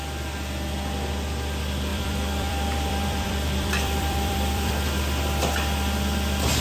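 Giben edgebanding machine running with a steady motor hum and a few steady whining tones, growing slightly louder. A few faint clicks come about four seconds in and later as a panel is fed into the machine.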